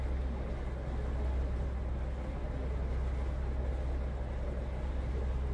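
Tour boat's engine running with a steady low drone, under an even rushing hiss.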